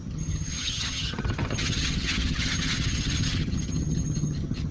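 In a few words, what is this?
insect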